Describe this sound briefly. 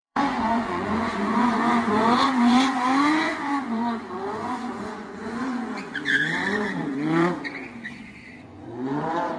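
Lamborghini engines revving during donuts, in three clips split by hard cuts. First a steady low engine note.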